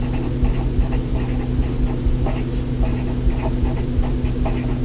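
Marker pen writing a word on paper: a run of short, uneven strokes as the letters are drawn, over a faint steady low hum.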